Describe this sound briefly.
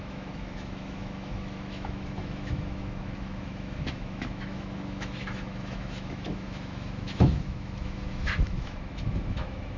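Pneumatic nail gun shooting nails into wooden siding: a few scattered shots.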